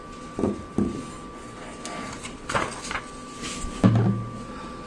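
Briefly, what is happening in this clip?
Handling noises on a tabletop: a few light knocks.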